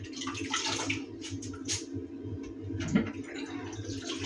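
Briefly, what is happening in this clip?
A small black bin being washed in a bathroom sink: water splashing with scattered light knocks and clicks against the basin.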